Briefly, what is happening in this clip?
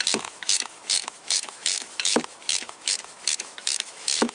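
Quick runs of clicking and rasping as flywheel bolts, their threads coated in thread-locking glue, are wound out of the crankshaft with a wrench.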